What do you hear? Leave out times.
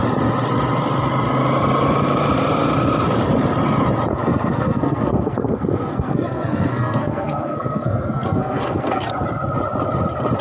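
Vehicle engine running and road noise while driving slowly over a rough, potholed dirt road, with scattered knocks and rattles from the bumps.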